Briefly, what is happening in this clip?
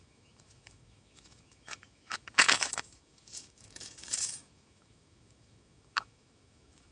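Coins and cards being handled and set down on a stone surface beside a small wooden wallet: scattered light clicks and rustles.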